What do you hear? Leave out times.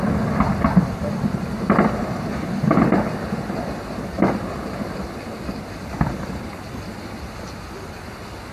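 Aerial fireworks heard from just over a mile away: an irregular string of shell bursts and bangs, each trailing a low rumbling echo.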